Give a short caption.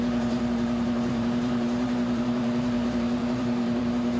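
Steady electrical hum, one low tone with a few fainter higher ones, over a light hiss of room noise.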